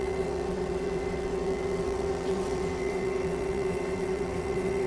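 Amada Meister V3 CNC form grinder running: a steady machine hum with one clear, unchanging mid-pitched tone on top.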